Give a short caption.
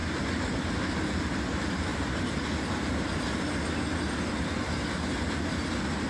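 Freight train of BTPN bogie tank wagons rolling past, the wheels running steadily over the rails.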